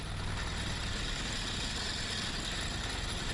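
IAME two-stroke kart engine running steadily at low revs, a constant low hum with no revving.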